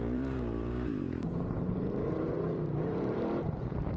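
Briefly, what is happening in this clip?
A dirt bike's engine revving up and down under riding load in sand, its pitch swinging with the throttle.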